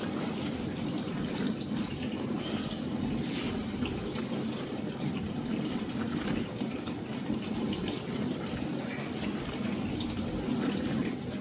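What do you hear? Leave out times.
Ariston dishwasher running in test mode: a steady hum from the machine with water splashing and dripping inside the tub.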